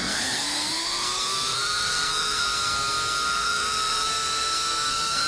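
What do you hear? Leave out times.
FPV cinewhoop drone's brushless motors and propellers whining, recorded by the onboard camera.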